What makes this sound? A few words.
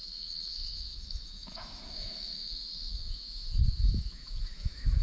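insects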